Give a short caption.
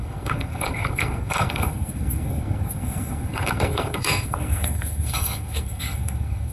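Pens and coloured pencils clicking and rattling against each other and a wooden box as they are picked out by hand, with a few sharper clicks.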